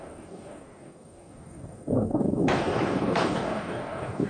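Aerial firework shells bursting: the rumble of an earlier burst fades away, then two sharp bangs come about two and a half seconds in, under a second apart, each followed by a rolling, echoing rumble.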